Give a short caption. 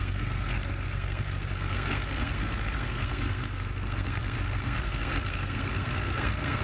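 Briggs & Stratton Animal single-cylinder four-stroke kart engine running steadily at high speed, heard on board the kart.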